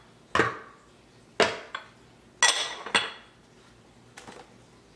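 Small glass baking dishes clinking and knocking against each other and the countertop as they are handled, five sharp knocks about a second apart and a faint one near the end.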